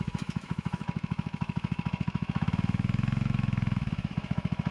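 Minibike's small engine running at low revs with a rapid, even putt-putt beat as it is ridden over grass, getting louder about halfway through and easing off slightly near the end.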